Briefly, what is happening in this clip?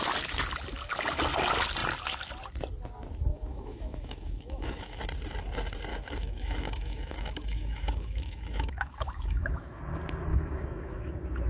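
A hooked fish thrashing in shallow muddy water, splashing against the trap line.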